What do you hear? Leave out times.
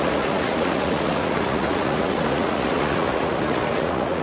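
Ocean waves and surf at a rough inlet, with wind on the microphone and boat engines running steadily underneath.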